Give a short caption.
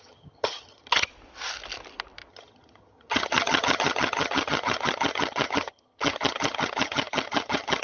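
Airsoft rifles firing.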